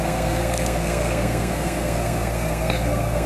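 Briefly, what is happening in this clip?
A steady low mechanical hum, with a couple of faint ticks.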